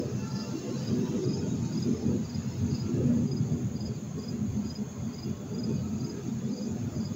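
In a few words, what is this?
cricket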